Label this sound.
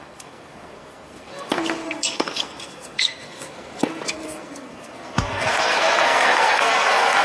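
tennis rally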